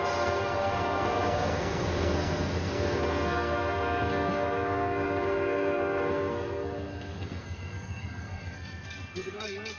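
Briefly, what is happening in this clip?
An Amtrak passenger train's horn sounds four long blasts, the last held longest, as the train approaches and passes. Under the horn, the train's rumble and the clatter of its wheels on the rails grow as the cars go by.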